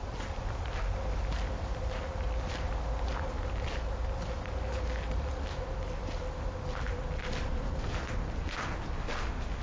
Legiendamm, Berlin, Deutschland - engelbeckenwalk
a walk from Dragon Fountain to Indian Fountain in the direction of the Angel Pool and pass under the Waldemar Road
21 November 2020